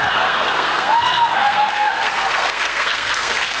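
Audience applauding steadily after a joke.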